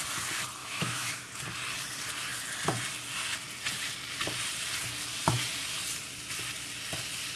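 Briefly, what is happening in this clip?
Ground beef sizzling in a hot skillet while a plastic meat chopper breaks it up, scraping through the meat.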